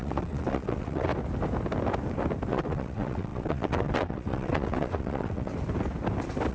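Wind buffeting the microphone held out of a moving passenger train's window, in uneven gusts, over the low rumble of the train running along the track.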